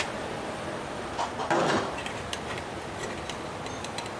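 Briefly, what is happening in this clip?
Kitchen work at the pass: a few light metallic clicks of tongs and a stainless steel sauté pan.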